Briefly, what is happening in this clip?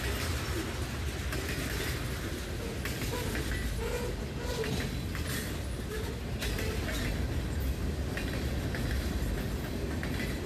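Freight train of tank cars and boxcars rolling past close by: a steady low rumble of the wheels with frequent irregular clicks and clanks from the wheels on the rails.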